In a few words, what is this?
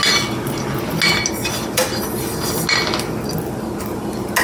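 spatula and bowl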